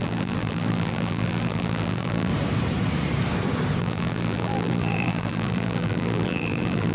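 High-pitched insect trill repeating in phrases about a second long with brief gaps, over a steady low outdoor hiss. Two faint short chirps come about four and a half and six and a half seconds in.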